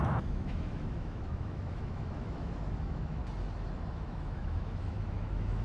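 Outdoor traffic background: a steady low rumble of vehicles with hiss. A louder rushing noise cuts off suddenly about half a second in.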